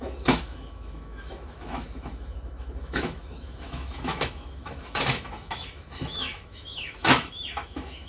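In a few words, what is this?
plastic part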